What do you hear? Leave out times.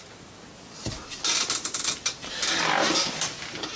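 Hands working and pounding a lacrosse head's mesh pocket to shape it.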